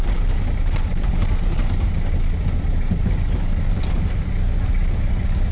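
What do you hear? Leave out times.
Vehicle engine running with a loud, steady low drone, heard from inside the cab while driving on a dirt road.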